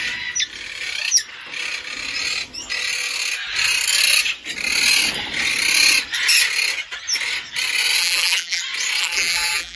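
A mixed flock of small parrots and parakeets chattering and calling without a break, with sharp high calls standing out over the steady chatter.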